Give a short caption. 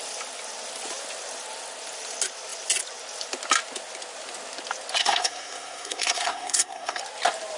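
Scattered sharp metallic clicks and clinks of hand tools and loose parts over a faint hiss, as bolts and accessories come off a bare engine block.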